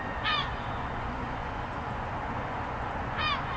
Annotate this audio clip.
Soundscapes > Urban
Just a causal evening recording